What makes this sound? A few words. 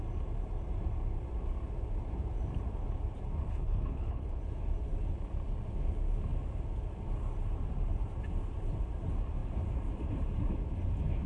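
train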